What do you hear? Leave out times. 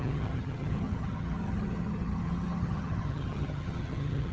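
Car driving at road speed, heard from inside the cabin: steady road and wind noise under an engine note that rises and falls several times.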